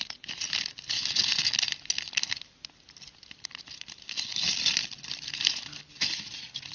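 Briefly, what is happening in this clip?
A cardboard box is handled and bags of plastic bricks are tipped out onto a plate.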